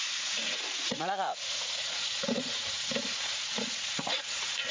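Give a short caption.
Sliced onions, tomatoes and green chillies sizzling as they fry in hot oil in a large aluminium pot, with a metal spatula scraping and knocking against the pot as they are stirred.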